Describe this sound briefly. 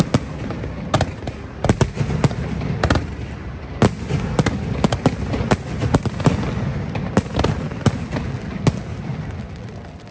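Fireworks display: a dense, irregular run of sharp bangs and pops in quick succession over a continuous rushing noise, coming in heavier and lighter volleys.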